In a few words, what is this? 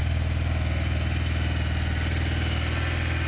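motorcycle engine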